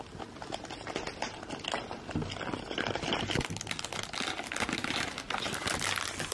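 Clear plastic cellophane wrap crinkling and crackling as fingers peel it off a small box. The crackle grows busier from about two and a half seconds in, with one sharp snap near the middle.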